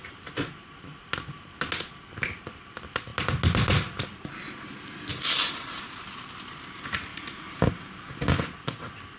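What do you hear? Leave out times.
Scattered knocks and clicks from wooden dowels being pressed and tapped by hand into the holes of a chipboard furniture panel.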